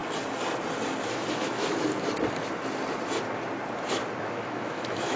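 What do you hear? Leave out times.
Sheet of Dacron polyester batting handled against a wall: soft rustling and scraping as it is pressed and smoothed into a wooden lattice frame, with a few light ticks scattered throughout.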